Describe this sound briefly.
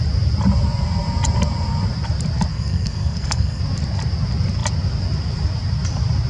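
Outdoor forest ambience: a steady high-pitched drone.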